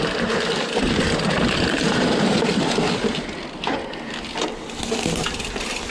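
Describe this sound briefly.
Mountain bike riding over a dirt forest trail: the tyres run on the dirt and the bike rattles with frequent clicks and knocks over the rough ground.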